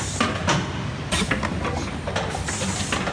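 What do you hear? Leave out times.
A 2007 Quiel coleslaw tub-filling and lidding line running.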